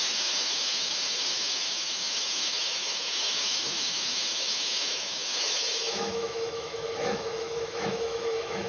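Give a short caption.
British Railways (LMS) 4F 0-6-0 steam locomotive No. 43924, standing at the platform, hissing steam loudly.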